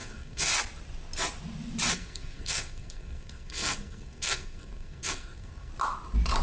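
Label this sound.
spray can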